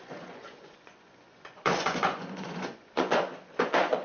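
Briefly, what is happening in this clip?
Glass jars and a glass measuring cup being handled on a tabletop.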